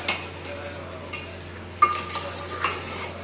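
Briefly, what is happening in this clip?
Long metal ladle stirring a thick meat curry in a large aluminium pot, scraping and clanking against the pot's sides at irregular intervals. A steady low hum runs underneath.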